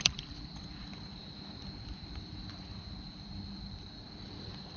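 Steady, high-pitched insect chirring over a low rumble, with a single sharp click about a quarter of a second in.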